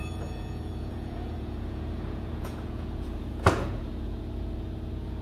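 A Citizen wooden-cased pendulum wall clock being handled while its hands are turned by hand, with a single sharp click about three and a half seconds in over a steady low hum.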